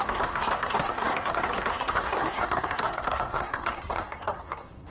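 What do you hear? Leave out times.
Audience applauding.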